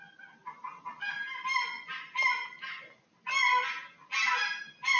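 Geese honking: a series of about seven short honks with brief gaps between them, the loudest a little past the middle.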